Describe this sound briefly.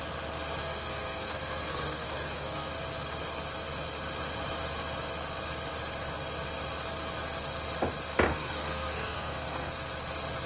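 Wood lathe with a steady high-pitched whine.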